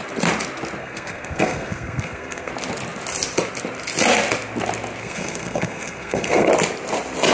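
Cardboard shipping box being opened by hand: packing tape tearing and cardboard flaps and sides rustling and scraping, with scattered sharp knocks, the loudest about three and a half seconds in and near the end.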